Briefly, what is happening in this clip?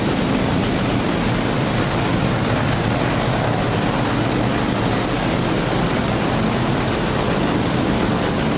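Tire recycling line machinery running: a loud, steady mechanical noise with a low hum underneath.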